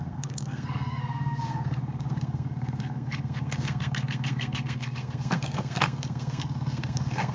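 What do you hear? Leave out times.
A rooster crowing a few times over a steady low hum, with scattered sharp metal clicks and a quick run of clicks from hand tools working a bicycle wheel hub's axle nut and loose ball bearings.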